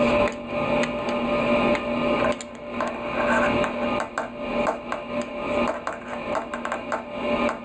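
Irregular clicks and knocks of a small air-horn compressor's housing being handled and worked open by hand, over a faint steady hum.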